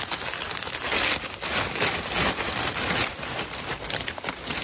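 Dry leaf litter crunching and rustling up close, in an irregular run of crackles.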